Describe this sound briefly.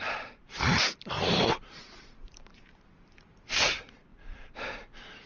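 A person panting hard from running.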